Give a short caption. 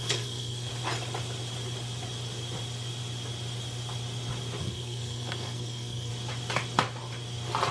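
Utensils clinking and knocking as a kitchen drawer is rummaged through.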